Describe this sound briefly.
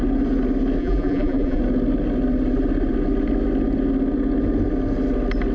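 A sailboat's inboard diesel engine running steadily, loud, with wind on the microphone.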